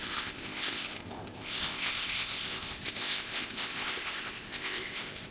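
Hands crumpling and kneading a thin white sheet into a ball, a continuous dense crackle of many small crinkles.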